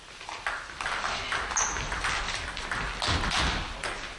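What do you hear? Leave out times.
Table tennis ball clicking back and forth in a rally, off the table and the bats at an uneven pace, echoing in a sports hall.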